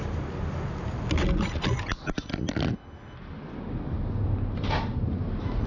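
GoPro camera knocked off an RC car and tumbling to the floor: a rumble with clicks, then a quick flurry of sharp knocks and clatter about one to two and a half seconds in, cutting off suddenly, after which a quieter low hum remains.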